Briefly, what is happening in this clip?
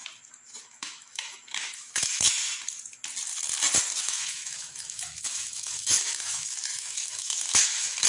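Plastic bubble wrap and packing tape being handled and pulled off a parcel.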